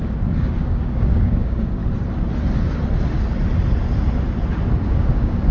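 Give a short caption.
Wind buffeting the microphone outdoors: a steady rumbling rush, heaviest in the low end, rising and falling slightly in gusts.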